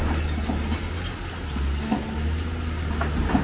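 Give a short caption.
Hyundai crawler excavator's diesel engine running steadily under load while it tears into a concrete building.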